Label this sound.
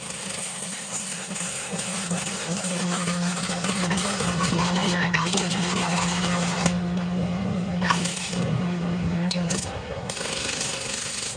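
wood lathe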